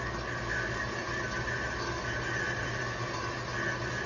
Here the sound of a process that is described with the german word: anschwänzen - translation says: sparging - but I am not so sure. In this process the brew master fills in water inside the brewing tank from inside thru a kind of shower.
Heinerscheid, Cornelyshaff, Brauerei, anschwänzen
Hier das Geräusch von dem Prozess, der mit dem deutschen Wort "anschwätzen" beschrieben wird. Dabei füllt der Braumeister Wasser in den Brautank durch eine interne Dusche.
Heinerscheid, Cornelyshaff, aspersion
Maintenant le bruit d’un processus qui porte en allemand le nom de : anschwänzen – la traduction est : asperger. Au cours de ce processus, le maître brasseur injecte de l’eau à l’intérieur de la cuve de brassage par une sorte de douche.
Heinerscheid, Luxembourg, 12 September 2011